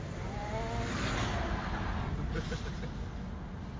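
Steady tyre and road rumble inside a moving electric car's cabin, with a double-decker bus passing close alongside: a rush of noise swelling about a second in and fading away.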